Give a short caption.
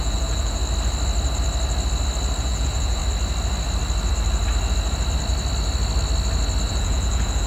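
Low rumble of Norfolk Southern train 296's approaching diesel locomotives, an AC44C6M and an SD70ACe, not yet in sight.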